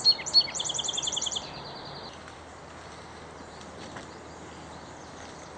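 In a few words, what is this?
animal call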